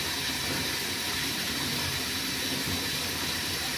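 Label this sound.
water tap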